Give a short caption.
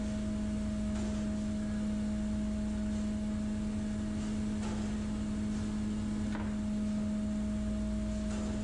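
Steady, loud drone of a ship's machinery on a fish-processing deck: a constant low hum with a fainter higher tone above it. Scattered knocks and clatters of fish and tools being handled on the steel table come through it.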